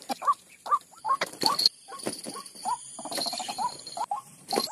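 White-breasted waterhen calling: a run of short, rising 'wak' notes, two or three a second, with a few sharp rustles in between.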